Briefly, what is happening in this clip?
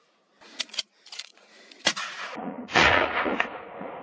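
Rifle shots at running wild boar.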